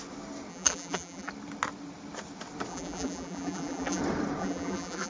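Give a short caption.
Light scratching of a bristle brush working oil paint.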